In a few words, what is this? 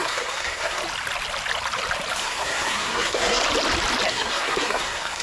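river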